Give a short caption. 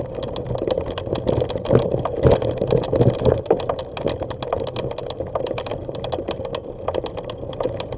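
Bicycle rolling over a rough dirt trail: a steady run of rapid, irregular clicks and rattles.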